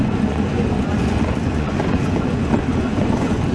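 Walt Disney World monorail running along the beam, heard from inside the car as a steady low rumble.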